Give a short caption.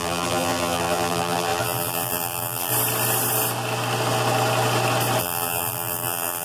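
Delta belt sander running with a steady low hum, while the small end of a steel connecting rod is pressed against the belt in several short spells of grinding, taking a smidge of weight off to balance the rod.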